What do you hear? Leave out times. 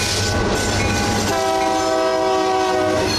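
Iowa Interstate diesel locomotive approaching with its engine running and its bell ringing, sounding the horn in the grade-crossing pattern: long, long, short, long.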